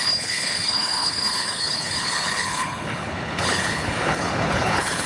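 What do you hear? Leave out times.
Freight train boxcars rolling past close by, their wheels squealing in high steady tones on and off through the first two-thirds. Later this gives way to a steady rolling rumble of wheels on rail.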